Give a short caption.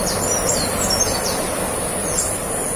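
The faint rushing of a distant river, a low steady hiss.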